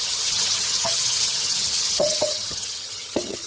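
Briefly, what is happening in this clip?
Shrimp frying in hot curried oil in a pot, a steady sizzle, with a few sharp clanks of a metal spoon against the pot that ring briefly.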